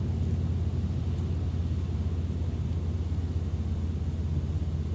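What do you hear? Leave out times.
Steady low rumble of a car driving over a rough unpaved road, heard from inside the cabin.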